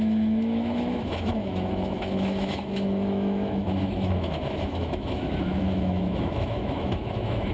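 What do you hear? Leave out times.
Volvo 240 Group H rally car's engine running hard at high revs, heard from inside the caged cabin.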